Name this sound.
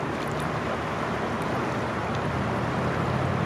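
stream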